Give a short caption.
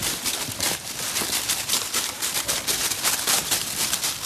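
Footsteps crunching and rustling through dry fallen leaves on the forest floor.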